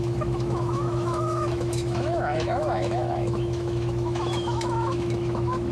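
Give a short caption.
A small flock of hens clucking softly, short scattered calls one after another, as they peck feed from a hand.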